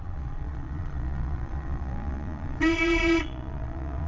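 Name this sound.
vehicle horn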